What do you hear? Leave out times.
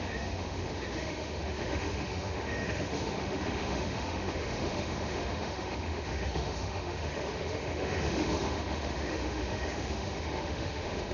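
Freight cars of a fast-moving train rolling past: a steady rumble of steel wheels on rail, with repeated clicks of wheels over the rail joints.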